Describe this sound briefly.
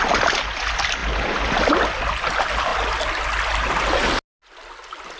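Running water, a steady rushing sound heard in four stretches that each cut off abruptly, some fading in after the cut.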